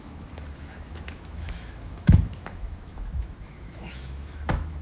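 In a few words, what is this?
dumbbell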